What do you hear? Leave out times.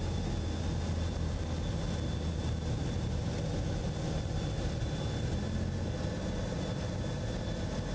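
Cessna 206's piston engine and propeller droning steadily, heard from inside the cabin on approach to landing.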